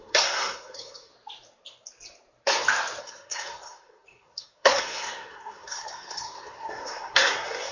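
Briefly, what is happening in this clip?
Stew of pork chunks, onions and red chile sauce being stirred in an aluminum Dutch oven: wet squelching and sloshing.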